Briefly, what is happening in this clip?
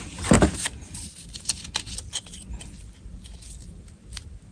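A last stroke of a hand sanding block across a small wooden piece.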